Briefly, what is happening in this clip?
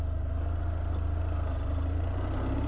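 2005 BMW R1200GS's boxer-twin engine pulling away and accelerating, its note climbing through the revs.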